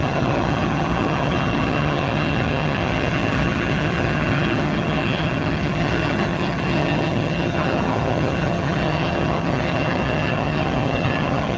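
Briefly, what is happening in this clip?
Airbus A330 airliner's turbines running with a steady, loud whine over a roar.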